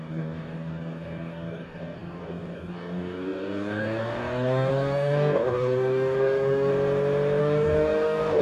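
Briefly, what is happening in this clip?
Yamaha Tracer 900's three-cylinder engine heard from the rider's seat.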